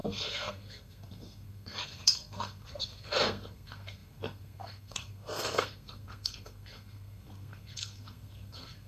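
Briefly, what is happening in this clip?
Close-up chewing and crunching of a mouthful of rice and fried vegetables eaten by hand, in irregular short bursts. Fingers now and then scrape food together on a metal plate.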